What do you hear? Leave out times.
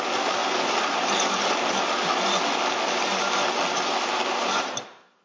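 Vitamix blender motor running at speed, blending a thick ice-cream eggnog mixture to a milkshake consistency.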